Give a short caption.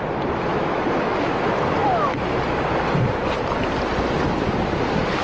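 Whitewater of a river rapid rushing and splashing around a canoe, a steady roar of water with wind buffeting the microphone.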